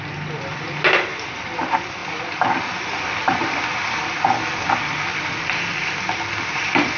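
Chopped onion and capsicum sizzling in hot oil in a frying pan with soy sauce just poured in, while a wooden spatula stirs them, giving a steady hiss with irregular knocks and scrapes of the spatula against the pan.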